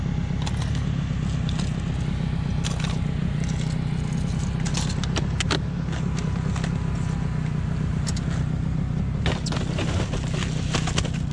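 Outboard motor running steadily with the boat under way, with scattered short knocks and taps over the drone.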